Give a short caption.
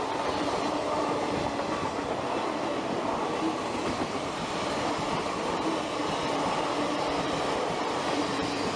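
Express train passing at speed.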